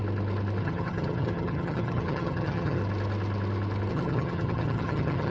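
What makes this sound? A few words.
drill press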